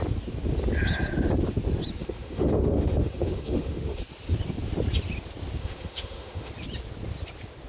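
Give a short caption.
Footsteps squelching and swishing through waterlogged grass, with wind rumbling on the microphone.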